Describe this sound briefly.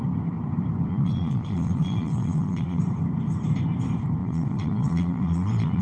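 Steady low road and engine noise inside a moving car's cabin at traffic speed.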